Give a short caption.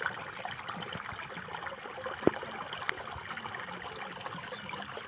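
Shallow water running fast through a grassy channel, a steady trickling and burbling, with a few short sharp clicks scattered through it.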